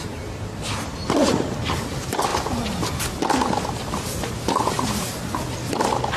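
Tennis ball struck back and forth with rackets on a clay court: a serve about a second in, then a rally with a sharp pock about every second.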